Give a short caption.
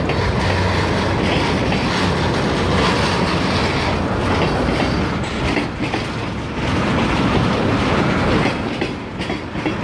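A freight train's cars rolling past close by.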